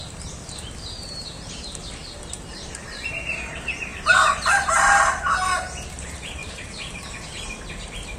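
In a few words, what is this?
rooster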